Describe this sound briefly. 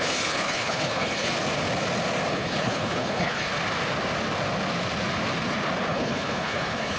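McDonnell Douglas MD-11 trijet's engines spooling up for takeoff.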